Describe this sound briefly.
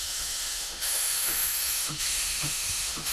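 An 1897 Baldwin narrow-gauge steam locomotive working slowly.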